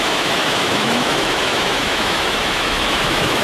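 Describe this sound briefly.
Ocean surf washing onto a sandy beach.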